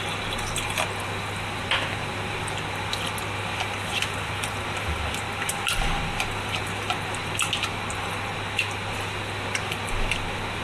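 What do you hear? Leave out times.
Silicone spatula stirring thick white sauce in a nonstick pan: soft wet squelches and irregular light clicks and taps of the spatula against the pan, over a steady low hum. More milk is being worked in because the sauce is still too thick.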